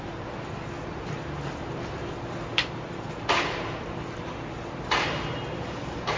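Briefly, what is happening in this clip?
Chopsticks mixing sauce-coated jjajang noodles in a bowl, faint small ticks over a steady low hum.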